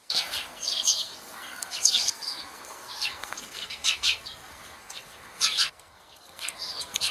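Ratchet wrench working the bolts on a walk-behind tractor's gearbox housing: short bursts of metal clicking, a cluster every second or so.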